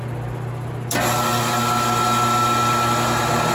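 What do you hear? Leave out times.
A box fan lying on an outdoor central air-conditioner condensing unit hums steadily.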